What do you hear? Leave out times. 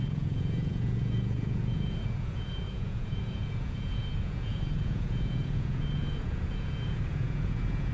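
A vehicle's reversing beeper sounding in an even series of short high beeps over a steady low engine rumble.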